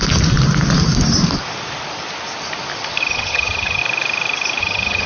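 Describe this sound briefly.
Insects and frogs calling at dusk.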